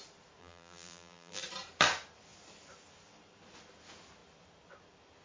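A kitchen knife knocking lightly on a cutting board as a chocolate garnish is broken into pieces: a few soft clicks, with one sharp click about one and a half seconds in.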